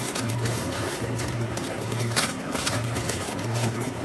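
Clear plastic wrapping crinkling and rustling in irregular bursts as it is handled and pulled off a small accessory by hand, the loudest rustle about halfway through.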